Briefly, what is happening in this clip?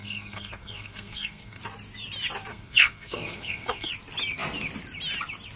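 A flock of young ayam kampung (village) chickens peeping and chirping continuously in many short overlapping high calls.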